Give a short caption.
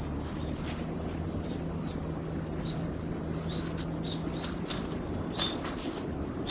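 Steady, high-pitched insect chorus from crickets or similar singing insects.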